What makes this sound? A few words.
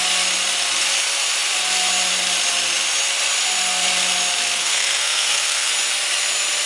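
angle grinder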